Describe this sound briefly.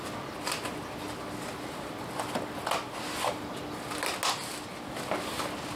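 Plastic cling film crinkling and rustling as it is wrapped and pressed around a burrito, with several sharp crackles.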